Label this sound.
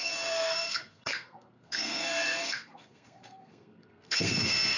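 drill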